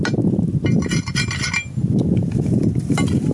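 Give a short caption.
Repeated sharp clinks and scrapes of a thin metal digging tool striking and scraping stones and gravelly soil, over a steady low rumble.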